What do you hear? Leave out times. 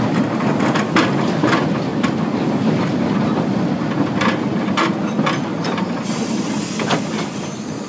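Narrow-gauge steam train coaches rolling along the track, a steady running rumble with occasional sharp clicks from the wheels over the rail joints.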